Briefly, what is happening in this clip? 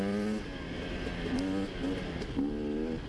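Off-road dirt bike engine being ridden hard, its pitch climbing and dropping again and again as the throttle is opened and closed, with knocks and clatter from the bike over the bumps.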